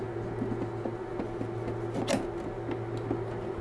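A steady low hum, then about two seconds in one sharp click as a wooden prop stick is set against the printer's open scanner lid, with a few faint handling ticks.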